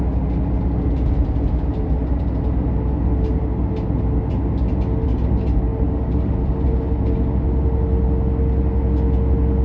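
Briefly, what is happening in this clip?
Cabin noise of a Kravtex-Kühne Credo Econell 12 Euro VI low-floor bus under way: a steady low engine and road drone with a steady whine over it, and light scattered clicks and rattles.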